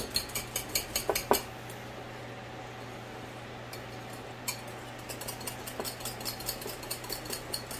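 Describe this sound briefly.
Metal spoon stirring a thick mayonnaise dressing in a ceramic bowl, clinking against its sides in quick runs of taps.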